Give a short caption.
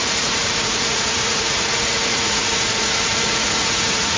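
Steady hiss with the faint, thin whine of a model helicopter's glow engine and rotor running in flight above it.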